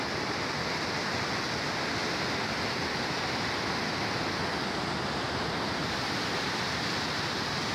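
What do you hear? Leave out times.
Muddy floodwater of the Saptakoshi (Koshi) River rushing and churning through the Koshi Barrage in flood: a loud, steady rush of turbulent water.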